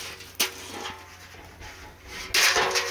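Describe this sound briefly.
Scattered knocks and clatter as a metal basin is set down on a dirt floor and wooden planks are handled.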